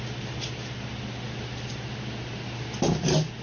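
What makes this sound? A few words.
metal clamp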